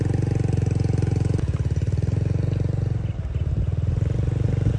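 Small motorcycle's engine running while riding, a steady fast beat; about one and a half seconds in it drops lower as the throttle eases off.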